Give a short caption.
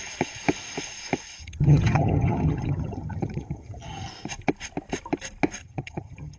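Scuba diver breathing through a regulator underwater.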